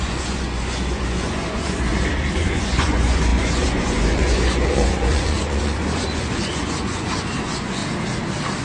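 Paint sponge rubbing paint onto the wooden surface of a nightstand, a steady scrubbing noise. A low rumble runs underneath and fades out about five and a half seconds in.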